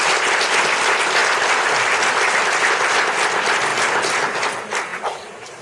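Audience applauding, a dense patter of many hands clapping that thins out to a few last claps near the end.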